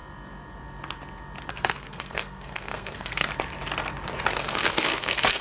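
Plastic wrapper of an instant noodle pack crinkling and crackling as hands rummage in it and lift the dry noodle block, starting about half a second in and growing busier and louder toward the end. A steady electrical hum runs underneath, plainest before the crinkling starts.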